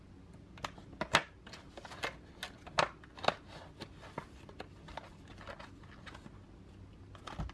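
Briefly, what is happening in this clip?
A thick wad of paper banknotes rustling and crackling as hands work it into a clear plastic zipper pouch in a ring binder, with irregular crisp snaps and clicks.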